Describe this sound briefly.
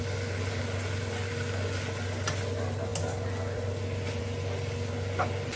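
Bok choy sizzling as it is stir-fried in a pan.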